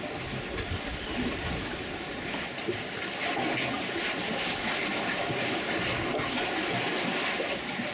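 Running water: a steady splashing rush that grows somewhat louder about three seconds in.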